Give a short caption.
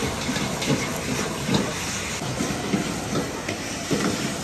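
Food cooking at a street food stall: a steady hiss of frying, with irregular dull knocks running through it.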